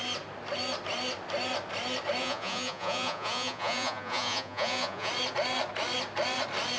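Small electric motor in an RC model speed boat whirring in short repeated bursts, about three a second, each rising and falling in pitch, as the transmitter controls are worked.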